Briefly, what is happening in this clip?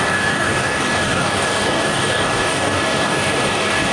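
Tour helicopter in flight, heard from inside the cabin: a steady, loud rush of engine and rotor noise with a steady whine on top.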